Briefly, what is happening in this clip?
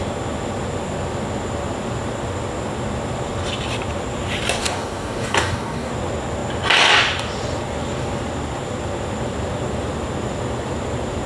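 Handling sounds of a ceramic mug being moved over a table.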